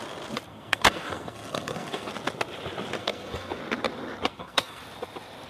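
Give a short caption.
Skateboard wheels rolling on concrete, with sharp cracks of tail pops and the board slapping down on landings.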